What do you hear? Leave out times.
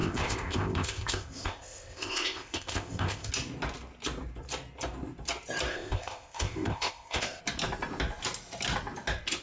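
Hand-pumped hydraulic bench press being worked to bring its ram down onto a keyway broach set in a gear's bore: a rapid, irregular run of metallic clicks and knocks with some low thuds.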